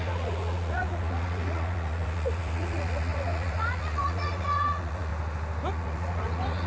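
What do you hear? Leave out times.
Crowd chatter: many people talking at once over a steady low hum.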